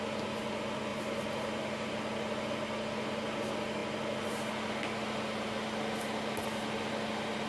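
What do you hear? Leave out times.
Steady electric hum of a small fan motor running, with a few faint clicks and taps.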